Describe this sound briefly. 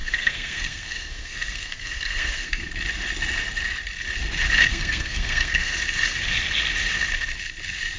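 Skis hissing and scraping over packed, groomed snow on a downhill run, with wind rumbling on the camera microphone.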